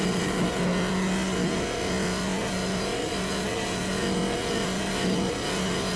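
Bench polishing wheel running with a rusty steel lathe bar pressed against it, a steady buffing hiss over the motor's hum as the surface rust is polished off.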